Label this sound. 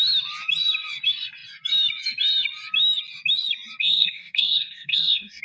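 black stork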